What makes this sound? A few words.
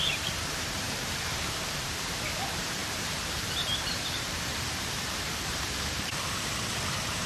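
noise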